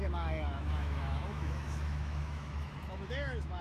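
City street traffic: a steady low engine rumble from nearby vehicles, easing just before the end, with people's voices over it.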